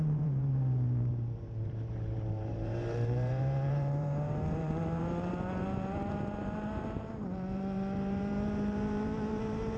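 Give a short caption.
Open-wheel Formula race car engine heard onboard at racing speed.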